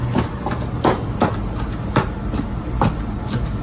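Wooden pestle pounding green chillies, ginger and garlic in a small wooden mortar: separate, uneven knocks about once a second, starting about half a second in.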